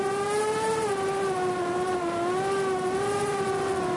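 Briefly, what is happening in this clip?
A 4-inch FPV quadcopter's brushless motors (HGLRC 1303.5 4500kv) and propellers whining in flight, the pitch wavering up and down with throttle.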